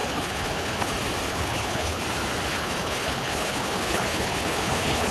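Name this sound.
river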